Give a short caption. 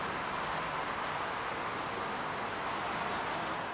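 A train running past: a steady rush of noise.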